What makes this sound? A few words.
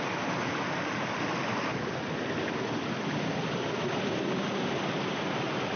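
waterfall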